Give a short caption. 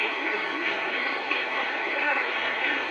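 Lionel O scale 2-10-4 Texas model steam locomotive running with its onboard sound system playing.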